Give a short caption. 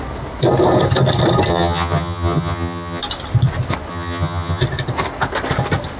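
Glass and metal parts of an antique oil lamp handled on a workbench: scattered light clicks and knocks.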